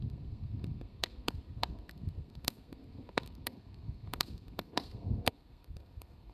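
Wood fire crackling in a fire pit: irregular sharp pops and snaps from the burning logs over a low rumble.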